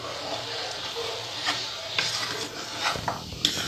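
Spoon stirring wet rice with carrots and peas in a pan: a soft scraping, with a few light taps of the spoon against the pan.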